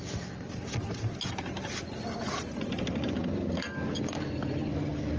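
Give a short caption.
Metal tools and parts clinking, knocking and scraping at a scooter's rear wheel hub and exhaust during removal of the rear wheel, in scattered sharp clicks.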